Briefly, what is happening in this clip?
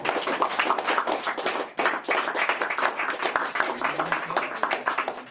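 Applause.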